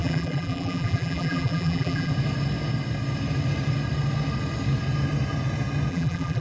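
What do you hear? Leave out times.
Amal gas burner on a home-made forge running hard with a steady, low rushing sound.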